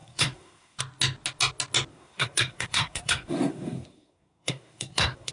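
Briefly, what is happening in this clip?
Small magnetic balls clicking and snapping together, often in quick clusters of clicks, with a few short stretches of scraping as they are rolled or pushed into place.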